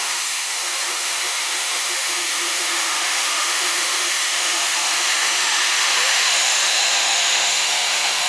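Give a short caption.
Hubsan Zino quadcopter's propellers buzzing as it descends to land on return-to-home, growing steadily louder as it comes closer.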